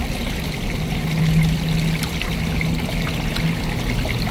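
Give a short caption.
Steady trickling of running water.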